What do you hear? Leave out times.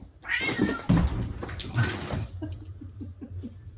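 A black cat and a boxer dog squaring off: a run of short growling, yowling calls.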